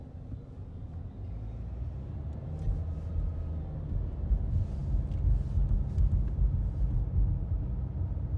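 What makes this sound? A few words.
car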